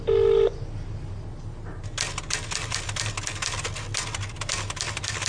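A telephone ringing tone gives two short steady beeps in quick succession. About two seconds in, typewriter keys start clattering in an uneven run of about fifteen sharp strikes.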